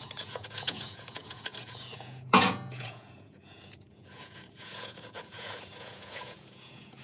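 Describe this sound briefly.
Paper towels crinkling and scratching as a gloved hand wipes the last of the drained gear oil out of a lathe headstock gearbox, rubbing against the gears and casting.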